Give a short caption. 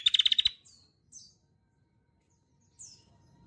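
A caged kecial kombo (cucak kombo) songbird singing in repeated bursts of fast, rolling trills mixed with sharp chirps, with short pauses between phrases.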